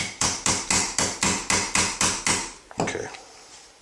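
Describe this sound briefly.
Small hammer tapping a punch to drive the ejector's roll pin out of an M60 machine gun bolt: one light tap.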